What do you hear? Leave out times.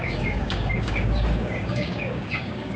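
Sussex rooster dust bathing.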